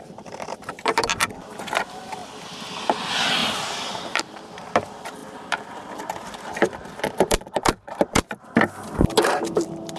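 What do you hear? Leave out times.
Pine boards being laid and brad-nailed into a tabletop: an irregular string of sharp clicks and knocks.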